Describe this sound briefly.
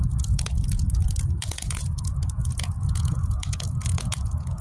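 Burning firewood crackling, with frequent sharp, irregular pops and snaps over a steady low rumble.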